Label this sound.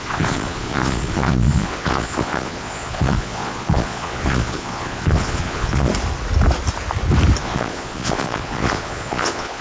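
footsteps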